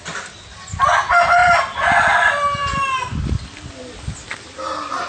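A rooster crowing once, a call of about two seconds that ends in falling notes, followed by soft, low clucking from chickens.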